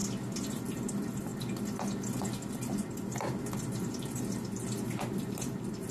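A few light, isolated clicks of tiny metal screws and hand tools being handled at a laptop's display hinge, over a faint steady room hiss; the sharpest click comes about three seconds in.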